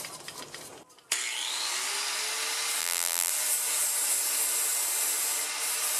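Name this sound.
angle grinder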